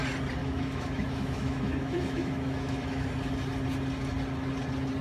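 A steady low mechanical hum, like a running motor or engine, holding an even pitch.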